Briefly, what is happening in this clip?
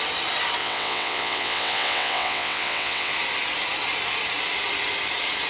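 Sawmill band saw running steadily with a continuous whooshing noise, its blade cutting lengthwise through a large mahogany log.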